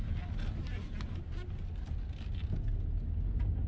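Cabin noise of a Mazda 3 SP25 on the move: a steady low rumble from its 2.5-litre four-cylinder engine and the tyres on the road.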